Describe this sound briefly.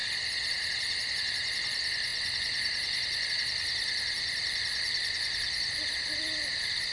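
A steady high chorus of night insects trilling.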